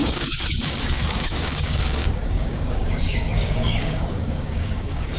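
Hot pan of egg and oil sizzling as cooked basmati rice is tipped in. The sizzle drops off suddenly about two seconds in, and a fainter hiss goes on.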